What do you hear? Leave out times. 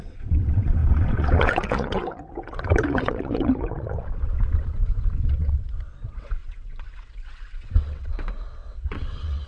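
A scuba diver breathing through a regulator underwater.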